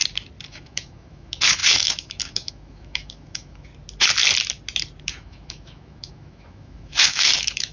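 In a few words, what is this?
crunching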